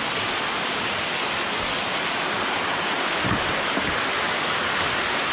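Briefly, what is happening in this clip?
Waterfall rushing steadily, an even wash of falling-water noise with a strong flow.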